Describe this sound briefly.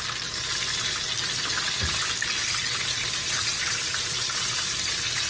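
Breaded chicken strips frying in oil in a skillet, a steady sizzle with fine crackling.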